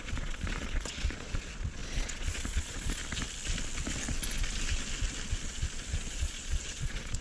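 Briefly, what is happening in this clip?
Mountain bike ridden fast down a dirt singletrack. Wind buffets the mounted camera's microphone in a constant low rumble, over tyres crackling across dirt and roots and many small rattles from the bike.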